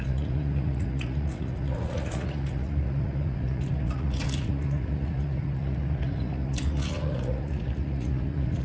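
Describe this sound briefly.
Baby macaque biting and chewing kernels off a corn cob: scattered small sharp crunches and mouth clicks, over a steady low background hum.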